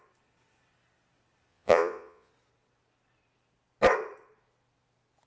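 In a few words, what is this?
dog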